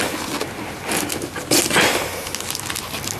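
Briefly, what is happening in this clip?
Plastic packaging crinkling, with hard plastic parts of a new Miele canister vacuum clicking and knocking as they are handled. The clicks and knocks are irregular.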